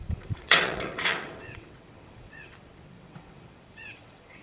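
Dull knocks and two short scraping rushes about a second in as a man climbs down a steel ladder on a water tank. A small bird then chirps a few times in the background.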